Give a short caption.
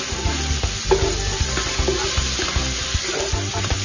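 Sliced onions sizzling in hot oil in a large aluminium pot on medium-high heat, a steady frying hiss. A wooden spatula stirs them, scraping and tapping against the pan with small clicks.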